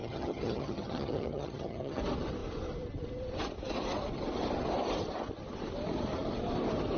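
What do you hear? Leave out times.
Loud, continuous grinding rumble of a shovel sliding fast down a packed-snow slope, swelling and easing as it goes.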